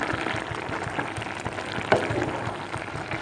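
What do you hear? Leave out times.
Raw papaya khar simmering in a pan, a steady bubbling with many small pops, as a wooden spatula stirs and mashes it.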